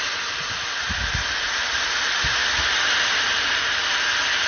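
Electric hand drill running at top speed with its bit pressed at a 45-degree angle against a glazed ceramic tile to seat the hole: a steady, hissy whir with a few low knocks about a second and two and a half seconds in.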